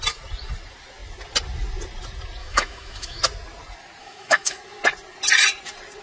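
Scattered, irregularly spaced sharp clicks and taps, with a quick rattle of several together near the end. A low rumble runs underneath and stops about two-thirds of the way through.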